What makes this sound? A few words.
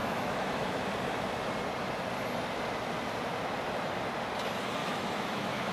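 traffic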